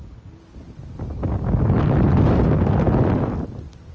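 Wind buffeting the microphone as the ride swings the camera through the air: a low rumble that swells from about a second in and dies away near the end.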